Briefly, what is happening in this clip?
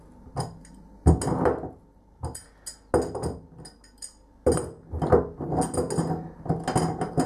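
Adjustable spanner working the brass headgear of a chrome bath tap, in irregular metallic clicks, knocks and clinks, some with a short ring, as the tap is put back together.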